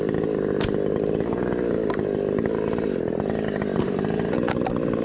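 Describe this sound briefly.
Top-handle chainsaw engine in the tree.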